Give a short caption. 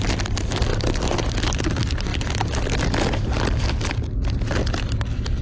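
Plastic soft-plastic lure packets crinkling and rustling as hands rummage through them in a tackle bag: a continuous irregular crackle over a low steady rumble.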